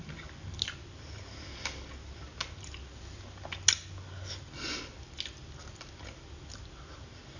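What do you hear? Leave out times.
Close-miked chewing of soft shellfish coated in thick sauce: irregular wet smacks, squishes and sharp little clicks from the mouth.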